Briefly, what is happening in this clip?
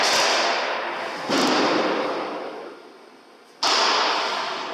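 3150-ton hydraulic open-die forging press working hot steel.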